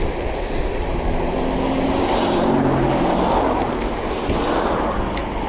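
Wind rushing over the microphone on an electric bike coasting fast down a steep hill, with a car's engine passing close by between about one and a half and three seconds in.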